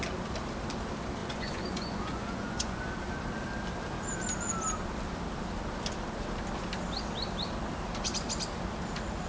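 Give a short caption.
Small birds chirping in short, high calls, scattered through a steady hiss and low hum with light ticks.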